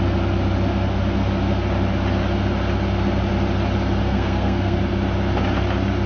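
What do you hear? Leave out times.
Heavy earthmoving machine's diesel engine working under load.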